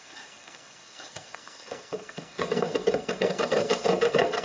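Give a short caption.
A steel blade scraping old white coating off a wooden tray in many quick strokes.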